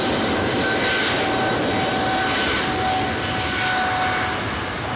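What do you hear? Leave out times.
Boeing 777's twin turbofan engines spooling up.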